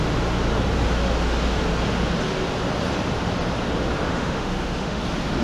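Steady mechanical noise of a gondola terminal, with a constant low hum: the lift's drive machinery running and cabins moving through the station.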